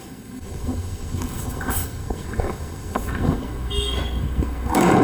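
Energy drink full of soaked seeds being sucked up a long glass drinking straw: a steady low gurgle with small clicks, then a loud slurp near the end.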